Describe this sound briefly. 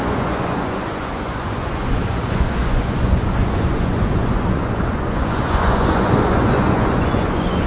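Storm surf on a large lake.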